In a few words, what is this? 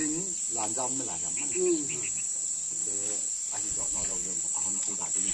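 rooster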